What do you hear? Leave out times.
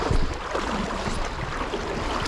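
Shallow river current rushing and sloshing close to the microphone, a steady hiss of moving water with irregular louder splashes.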